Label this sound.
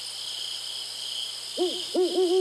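owl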